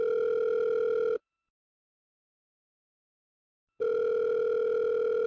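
Telephone ringback tone: two steady, loud two-second rings about two and a half seconds apart. The call is ringing and has not been answered.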